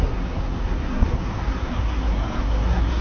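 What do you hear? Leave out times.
Road traffic.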